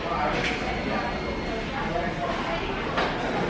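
Busy restaurant room noise: indistinct background voices with the clatter and clinks of dishes and cutlery, including a couple of sharp knocks.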